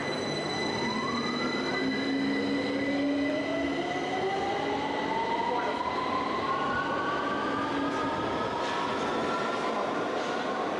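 London Underground 2009 stock train on the Victoria Line pulling out of the platform and accelerating. Its traction motors give a whine that climbs steadily in pitch over a continuous rumble of running gear.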